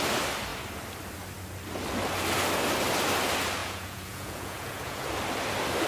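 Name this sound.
ocean waves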